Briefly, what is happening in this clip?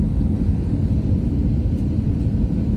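Airliner cabin noise on final approach and landing: a steady low roar of the jet engines and rushing air heard from inside the cabin, with no clear change in level.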